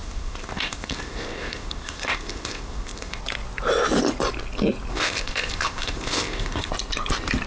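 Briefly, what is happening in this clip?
Close-miked eating of braised beef marrow bones: continuous wet chewing, biting and mouth clicks, with several louder bites scattered through.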